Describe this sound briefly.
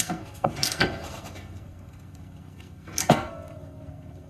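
Ratchet wrench tightening the bolts of a rear brake caliper, giving a handful of sharp, irregularly spaced clicks.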